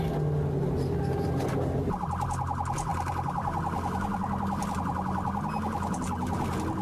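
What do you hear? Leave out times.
Police patrol car siren sounding a fast, rapidly repeating warble during a pursuit, picked up by the cruiser's dashcam over the car's engine.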